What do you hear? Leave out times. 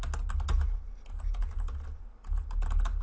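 Typing on a computer keyboard.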